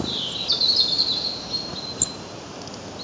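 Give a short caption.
Small songbirds calling with many short, high chirps and twitters.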